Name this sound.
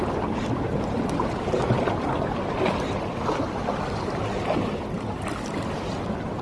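sea waves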